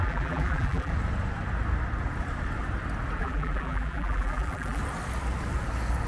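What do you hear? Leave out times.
Steady low rumble and rush of distant highway traffic.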